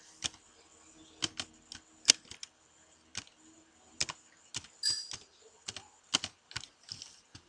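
Typing on a computer keyboard: irregular single keystroke clicks with short pauses between bursts, the loudest click about two seconds in.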